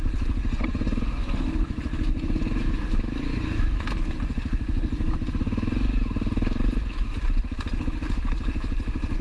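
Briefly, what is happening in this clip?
Honda CRF250L's single-cylinder four-stroke engine running at low speed while the bike rolls along a rough dirt trail.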